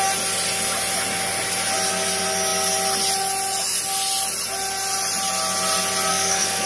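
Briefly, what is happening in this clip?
CNC router spindle and bit running and cutting out the letters of a sign: a steady whine of several pitched tones over a hissing cutting noise, with some higher tones coming and going.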